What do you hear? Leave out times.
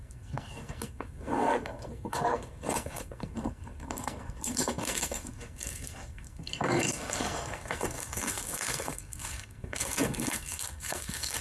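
Packaging of a retail box of trading cards being torn open and handled.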